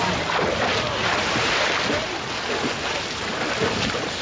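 Water splashing and sloshing in a dolphin pool, with irregular small splashes over a steady rushing background.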